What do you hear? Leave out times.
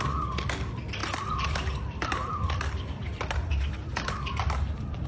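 Speedball rally.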